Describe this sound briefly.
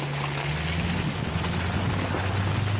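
Sidewinder boom boat's engine running hard as the boat works among floating logs.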